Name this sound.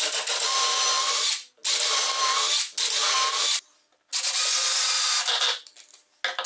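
cordless drill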